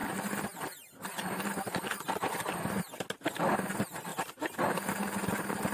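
Immersion blender running in a saucepan, puréeing boiled carrot with cottage cheese, sugar and egg yolks. The motor runs steadily, dipping briefly about three times as the blade works through the thick mash.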